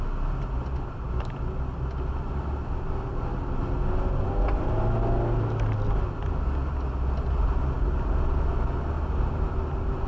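A car's engine and tyre road noise heard from inside the cabin while driving slowly, a steady low rumble.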